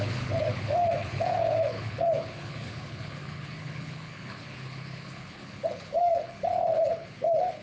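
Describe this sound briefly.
Male spotted dove (tekukur) cooing in a full, deep voice of the kind keepers call gembur or bongor. It gives six phrases, each a quick run of several coos.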